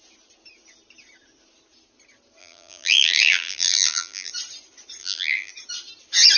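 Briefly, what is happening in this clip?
A mating pair of cockatiels giving short, harsh, high chirps and calls in scattered bursts, with wings flapping.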